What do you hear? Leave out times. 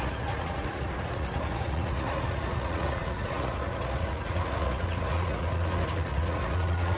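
Engine of a Wood-Mizer Super Hydraulic portable bandsaw mill running steadily.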